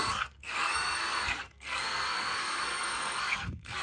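Milwaukee M18 cordless 1/2-inch impact wrench with a brushless motor, run with no load in four short trigger pulls. Each run is a high whine that spins up quickly, holds steady and winds down, with brief gaps between; the last run is still going at the end.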